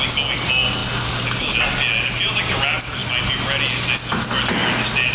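Crinkling of a plastic food pouch as it is handled and cut open with scissors, over a steady low hum.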